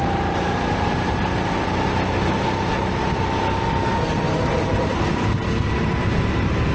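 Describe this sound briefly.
Go-kart running on a track.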